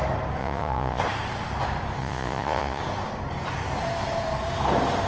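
Ice hockey play on the rink: skates scraping and carving the ice, with occasional sharp stick or puck knocks over a steady low hum of the arena.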